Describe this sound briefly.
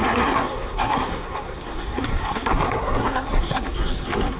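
Bicycle rattling and knocking irregularly as it is ridden over an uneven path, over a steady low wind rumble, with a few short bird chirps.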